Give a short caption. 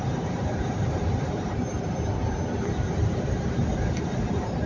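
Semi truck cruising, heard from inside the cab: a steady low rumble of diesel engine and road noise.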